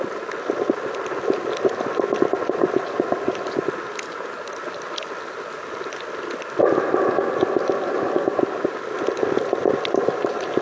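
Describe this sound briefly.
Underwater water noise.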